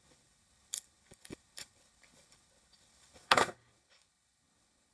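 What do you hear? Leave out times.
Side cutters snipping the tag end of a steel leader wire: a few light clicks of handling.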